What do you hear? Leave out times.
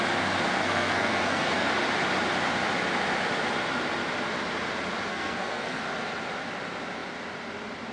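Class 150/2 Sprinter diesel multiple unit pulling away, its underfloor Cummins diesel engines running under power.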